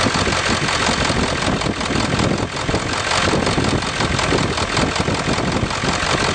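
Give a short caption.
Ford 7.3 Powerstroke V8 turbodiesel idling with its diesel knock, while its injectors are switched off one at a time with push-button switches. This is a cylinder-by-cylinder contribution test to find a weak or misfiring cylinder.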